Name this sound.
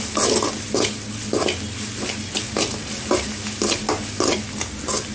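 stirring pan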